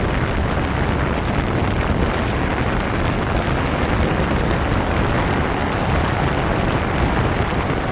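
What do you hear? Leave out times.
Steady rushing noise of a quadcopter in flight: rotor downwash and wind buffeting the microphone of the 360° camera hung beneath it, heaviest in the low end with no distinct motor whine standing out.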